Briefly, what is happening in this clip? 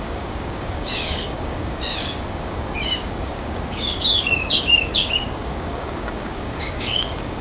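Forest songbirds calling.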